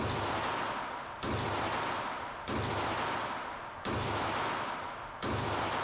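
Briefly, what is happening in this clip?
9mm Glock 19 pistol fired at a slow, even pace.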